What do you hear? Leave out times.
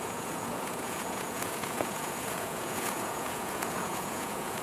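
Long gold sparkler burning, a steady fizzing hiss with many small crackles.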